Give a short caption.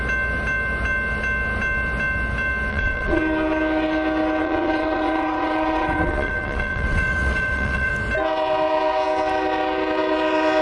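Level-crossing warning bell ringing in a steady, rapid ding throughout, while an approaching CSX diesel freight locomotive's air horn sounds four long blasts for the crossing.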